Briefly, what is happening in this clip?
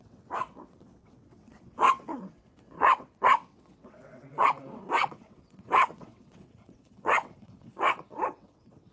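Zwartbles sheep and lambs bleating now and then.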